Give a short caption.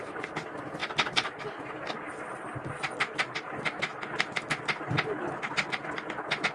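Kitchen knife chopping onion on a wooden cutting board: a long run of quick, sharp taps of the blade striking the board, with brief pauses between bursts.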